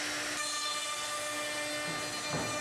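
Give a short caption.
High-speed router spindle of a CNC stair router running and cutting into a pine stringer, a steady machine whine.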